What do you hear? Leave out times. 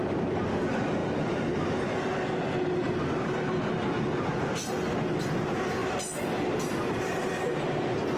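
Double-stack intermodal freight train's well cars rolling past close by.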